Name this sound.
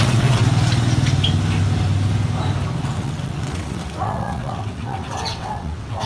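traffic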